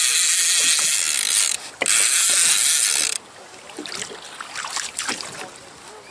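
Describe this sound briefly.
Small water slaps and light knocks against a kayak's hull.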